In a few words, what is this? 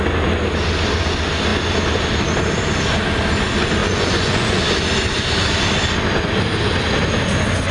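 freight train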